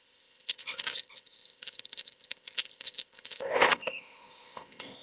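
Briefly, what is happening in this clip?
Light plastic clicks, creaks and rattles as the painted cap of a Ford Fiesta ST wing mirror is prised off its clips.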